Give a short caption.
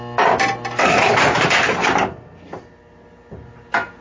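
1976 Williams Grand Prix electromechanical pinball machine scoring in several bursts: its rebuilt chime unit ringing over the rapid clatter of relays and stepping score reels, with a steady hum between bursts. The ringing shows the chimes are working again after the chime box rebuild.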